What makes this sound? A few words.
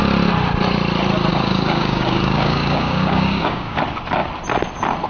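footsteps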